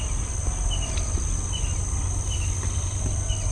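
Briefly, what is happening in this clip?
Rural outdoor ambience: a steady high-pitched insect drone.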